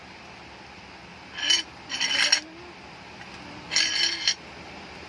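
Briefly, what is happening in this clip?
Metal sizzling plate in its plastic wrapping being handled and turned over on a wooden base.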